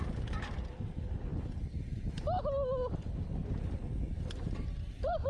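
Wind buffeting the microphone and the rumble and rattle of a mountain bike rolling fast down a rough dirt trail. Two brief high, wavering tones cut through, about two seconds in and again near the end.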